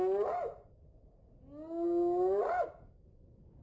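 Spotted hyena whoop calls. Each is a drawn-out call that rises slowly and ends in a sharp upward sweep, repeated about every two seconds. One call is already sounding at the start, a second comes about one and a half seconds in, and a third begins near the end.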